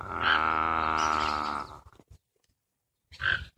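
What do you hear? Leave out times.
Fasciated tiger heron calling.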